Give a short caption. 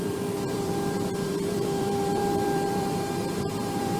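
CNC panel router milling pockets in film-faced plywood: the spindle gives a steady whine over the rush of the dust extraction and the cutting noise.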